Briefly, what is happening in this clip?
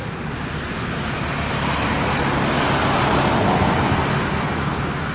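A motor vehicle passing by.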